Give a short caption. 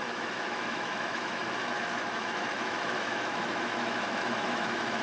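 Manual metal lathe running steadily under cut, first drilling the spinning workpiece with a tailstock drill chuck.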